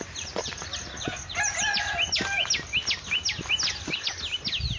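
Wild birds calling in a dense run of short, high whistles that slide downward, several a second, with a lower, longer call about one and a half seconds in. Scattered soft knocks of footsteps on a dirt path lie underneath.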